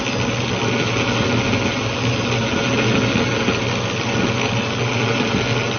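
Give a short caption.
Electric drill running steadily, spinning a steel screw in its chuck while a hacksaw blade is held against the shank to cut it, a steady motor hum under a scraping hiss of blade on metal.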